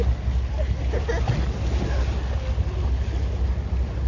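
Steady low rumble of a boat under way at sea, with wind on the microphone and water washing alongside. Faint voices come and go in the background.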